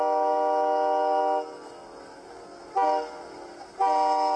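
Train air horn sounding a steady multi-note chord: a long blast that stops about one and a half seconds in, a short blast about three seconds in, then another long blast from four seconds on, the short-then-long ending of a grade-crossing signal. A faint rushing noise fills the gaps between blasts.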